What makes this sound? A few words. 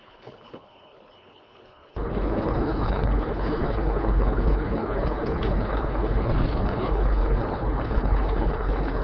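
car interior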